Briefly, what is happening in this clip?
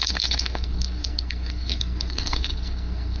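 Plastic wrapper of an Upper Deck Trilogy card pack being picked at and torn open by hand: intermittent crinkling with a few sharper crackles and rips, over a steady low hum.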